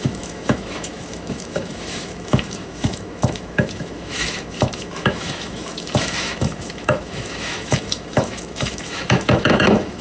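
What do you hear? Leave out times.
Wooden spoon stirring a thick shredded-chicken and cream cheese filling in a glass bowl: irregular soft knocks and scrapes against the glass.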